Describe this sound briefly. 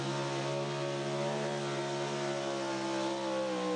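A 440-cubic-inch small-block V8 in a 4x4 pulling truck running flat out under load as it drags the sled.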